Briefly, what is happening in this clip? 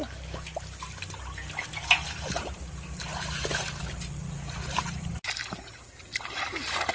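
Irregular small splashes, sloshes and trickles of water as hands move through shallow muddy water, groping for fish.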